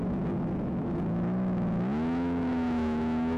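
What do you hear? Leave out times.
Sea-Doo 4-TEC jet ski engine running hard at speed, over a steady rush of wind and water.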